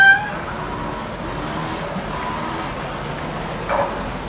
Ln., Tonghua St., 大安區 - Around the corner
in a small alley, Just after the temple festival, traffic sound
Zoom H4n + Rode NT4
Taipei City, Taiwan, 13 February